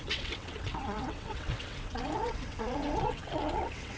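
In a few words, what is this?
chicken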